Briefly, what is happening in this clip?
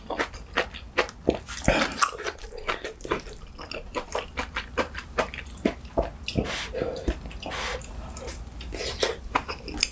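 Close-miked eating sounds: a person biting, chewing and crunching through food, including crisp battered fried vegetables, as a run of quick crackles and wet mouth clicks.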